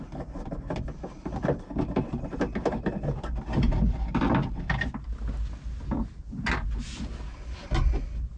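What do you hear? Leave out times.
Irregular clicks, knocks and rubbing as a screw is taken out and an interior panel of a tractor cab is worked loose.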